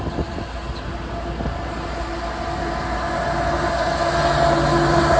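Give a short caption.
CSX diesel freight locomotives approaching, their engine drone growing steadily louder as the train nears.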